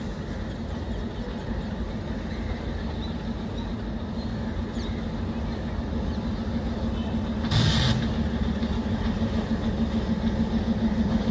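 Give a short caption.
Diesel locomotive approaching, its engine running with a steady low drone that grows louder as it comes closer.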